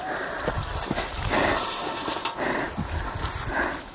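Handling noise from laying out offerings on the ground: a few light knocks from a metal tray and bowl, with leaves rustling.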